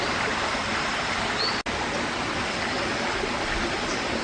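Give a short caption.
Steady, even rushing of shallow water flowing over the stones of a rocky river.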